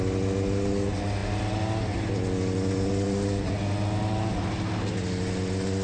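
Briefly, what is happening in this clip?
Kawasaki Z750 inline-four engine running under way, its pitch climbing while it accelerates and holding level while it cruises. The engine note jumps abruptly in pitch and loudness several times.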